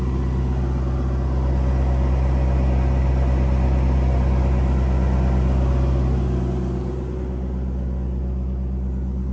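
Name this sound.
diesel engine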